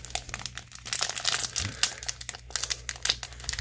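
Crimped foil wrapper of a Bowman Chrome baseball card pack crinkling as it is handled and torn open by hand. It is a rapid, crisp crackle that thickens about a second in.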